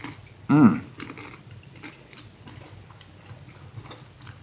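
A person chewing a mouthful of tuna on a cracker, with small wet clicks of the mouth throughout. About a second in comes a short hummed 'mm', the loudest sound.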